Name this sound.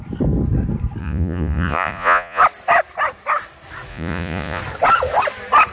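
dog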